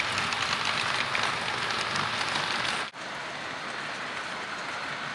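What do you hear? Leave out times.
HO scale model freight train's cars rolling over the track, a steady rattling clatter of small wheels on rail joints.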